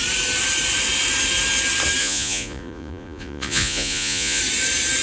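Pen-style electric precision screwdriver running under load as it backs out the screws holding the laptop's 2.5-inch hard drive. It gives a steady high whine for about three seconds, stops for about a second, then starts again.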